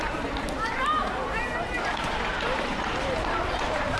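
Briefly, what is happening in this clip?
Badminton rally: shoes squeaking briefly and repeatedly on the court mat, with sharp clicks of rackets striking the shuttlecock over steady arena crowd noise.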